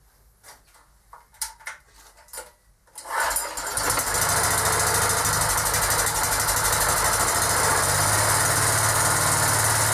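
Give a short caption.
A log splitter's Möller 6.5 hp 196 cc single-cylinder petrol engine, driving a tractor hydraulic pump.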